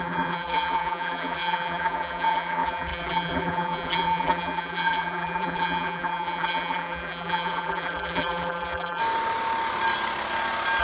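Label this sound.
crossing bell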